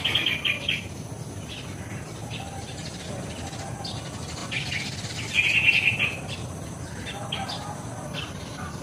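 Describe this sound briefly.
Birds chirping in short high calls.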